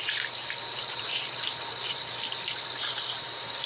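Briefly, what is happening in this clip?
A steady, high-pitched chorus of night insects, crickets, trilling without a break.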